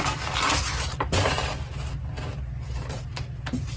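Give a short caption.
Large A3 paper poster pages of a softcover book rustling and sliding as they are unfolded and turned by hand, with several louder swishes as whole sheets are swung over.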